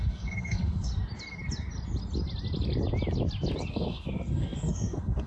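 Several wild birds singing and chirping, with short whistled notes and a fast trill in the middle, over a steady low outdoor rumble.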